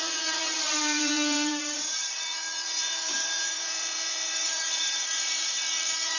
Sound effects > Objects / House appliances
TOOLPowr-Samsung Galaxy Smartphone, CU Saw, Paddle, Start, Cut Wall, Buzz, Turn Off Nicholas Judy TDC
A paddle saw starting, cutting wall and turning off.